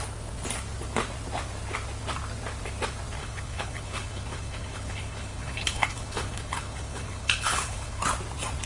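Close-up chewing and crunching of raw radish and crispy baked chicken wing, a steady run of irregular crackles. The loudest crunches come about five and a half and seven and a half seconds in.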